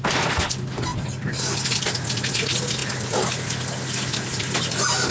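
Bathroom faucet running water, a steady splashing hiss.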